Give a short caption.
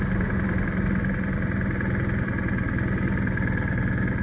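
BMW R1250GS Adventure's boxer-twin engine running under way, with wind rush on the front-mounted action camera's microphone.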